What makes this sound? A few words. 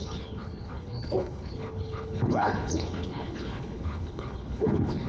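dog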